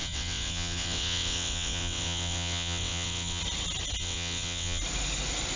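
A bus going by: steady engine rumble under loud tyre and road hiss.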